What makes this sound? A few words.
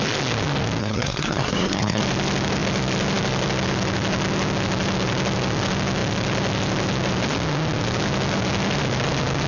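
dragster engine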